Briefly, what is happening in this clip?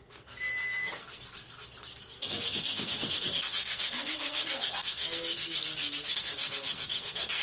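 Leather edge of a harness-leather belt strap being sanded or rubbed by hand.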